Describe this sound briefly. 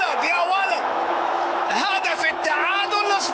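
A man's voice, the match commentary, over a steady stadium crowd noise.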